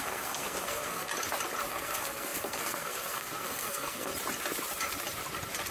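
Horse-drawn cart travelling over snow: a steady hiss with scattered, irregular light clicks and taps from the harness, hooves and wheels.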